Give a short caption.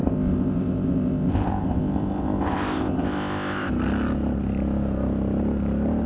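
Can-Am Outlander XMR 1000 ATV's V-twin engine running under way at a steady pace.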